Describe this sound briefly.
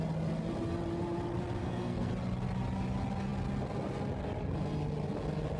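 Race car engine heard from inside the stripped, roll-caged cabin while lapping a track, its pitch climbing slowly under load.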